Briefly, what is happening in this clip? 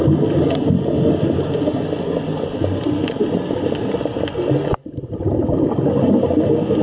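Water bubbling and gurgling, with a steady crackle of small pops.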